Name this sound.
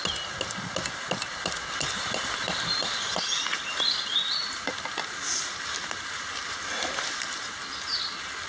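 wood chopping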